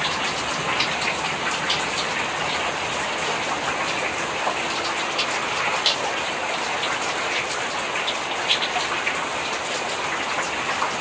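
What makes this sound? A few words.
rain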